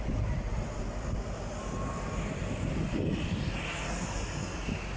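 Road traffic: a steady low engine rumble and road noise, with a vehicle passing close by and swelling louder about midway.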